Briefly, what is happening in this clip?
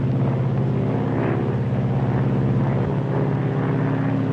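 Lockheed Super Constellation's piston engines droning steadily in flight with two of its four propellers feathered, purring along on the two engines still running.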